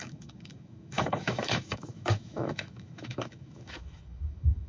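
Paper and card handling: irregular rustles and light clicks as album pages, inserts and photo cards are shuffled and sorted, with a cluster of them between about 1 and 4 seconds in.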